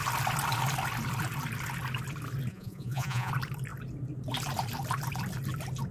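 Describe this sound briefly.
Melted butter-and-oil mixture poured through a mesh strainer into a glass bowl of liquid.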